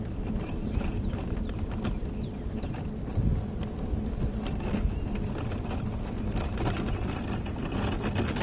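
Wind rushing over the microphone as an electric mobility scooter rolls along a road, with a low steady hum and scattered light clicks and rattles.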